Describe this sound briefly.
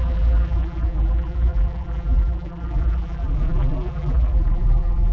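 Truck's diesel engine running as it manoeuvres at low speed, a steady low rumble whose note shifts a few times.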